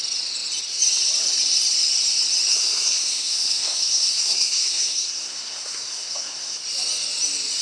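Steady high-pitched chirring of insects, louder from about a second in and easing off a little after about five seconds.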